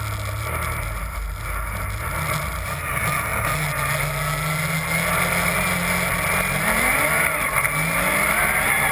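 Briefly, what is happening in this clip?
Yamaha Nytro snowmobile's four-stroke triple engine running at speed, heard close from the rear bumper along with track and snow noise.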